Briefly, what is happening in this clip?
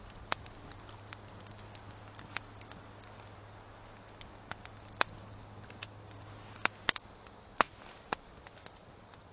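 Wood campfire crackling, with irregular sharp pops and snaps.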